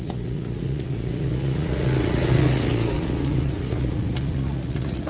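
A motor vehicle engine running steadily, growing louder about one and a half to two and a half seconds in, with a few light clicks from handling the CDI wiring connector.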